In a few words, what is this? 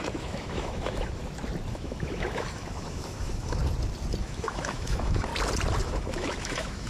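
creek water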